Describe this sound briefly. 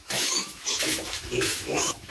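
Repeated animal calls in short bursts with brief pauses between them.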